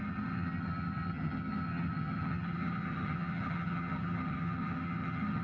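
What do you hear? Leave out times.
DJI F550 hexacopter's six electric motors and propellers whining steadily in flight, heard close up from the camera on the craft.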